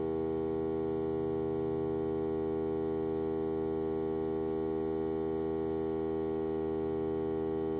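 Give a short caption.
Hart 20-volt cordless 2-gallon air compressor running continuously with a steady, even hum while it slowly inflates a car tire through the hose.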